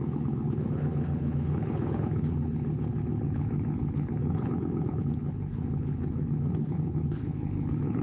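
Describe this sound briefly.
Lifted Chevy Silverado Z71 pickup's engine running and revving up and down as it drives across sand and shallow river water on mud tyres.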